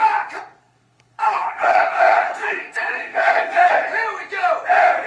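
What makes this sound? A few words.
group shouting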